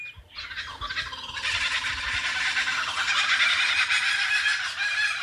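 Laughing kookaburra calling: a couple of short chuckles, then about a second and a half in the call builds into rapid, growing cackling laughter that carries on.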